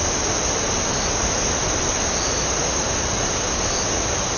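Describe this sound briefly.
Steady high-pitched chorus of forest insects, unbroken throughout.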